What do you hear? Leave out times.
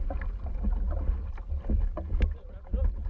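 Outrigger canoe being paddled hard: loud wind rumble on the camera microphone, with irregular splashes and knocks of paddle strokes and water against the hull.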